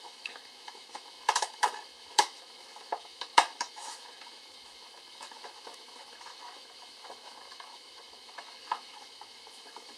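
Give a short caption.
Crinkling and clicking of a clear plastic bag of crickets being handled over a vivarium's wood-chip substrate. Sharp clicks come scattered through.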